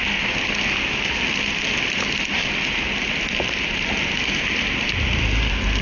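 Underwater ambience on a rocky seabed: a steady hiss with scattered sharp clicks and crackles, and a brief low rumble about four and a half seconds in.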